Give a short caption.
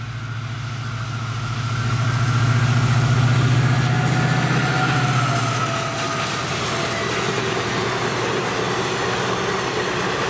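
WDP4D diesel-electric locomotive passing at speed.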